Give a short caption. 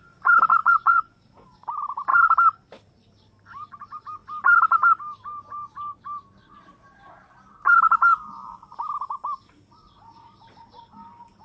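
Zebra dove (perkutut) calling.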